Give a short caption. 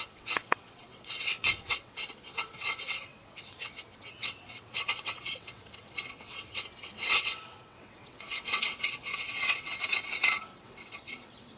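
Small dog eating dog food from a metal bowl.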